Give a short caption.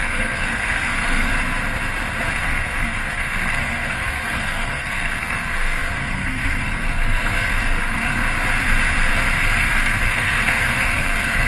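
Touring motorcycle riding along at a steady speed.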